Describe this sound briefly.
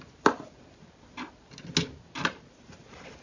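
Small plastic clicks and taps of Lego minifigures and pieces being handled and set down on a tabletop: a scattered handful of sharp clicks.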